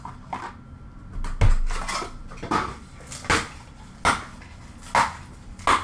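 A series of about six sharp plastic clicks and taps, roughly one a second from about 1.5 s in, as trading cards in hard plastic cases are handled and set down.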